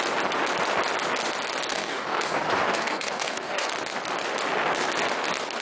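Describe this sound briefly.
Fireworks display going off: a dense, unbroken run of crackles and pops from many bursts.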